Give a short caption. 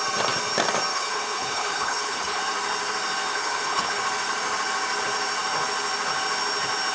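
Electric bowl-lift stand mixer running steadily, its motor giving a constant whine as it beats cake batter.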